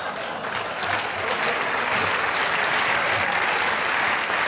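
Studio theatre audience applauding, the clapping swelling about a second in and holding strong.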